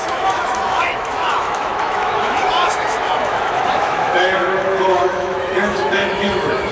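Spectators' voices shouting and cheering at once in a large indoor fieldhouse, a steady din of overlapping voices urging the runners on in the closing laps of a race.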